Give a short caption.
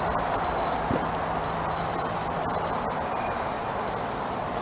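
Insects in the trees keeping up a steady, unbroken high-pitched drone on one note.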